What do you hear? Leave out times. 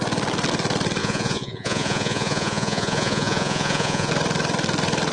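Small motorcycle engine running steadily while being ridden.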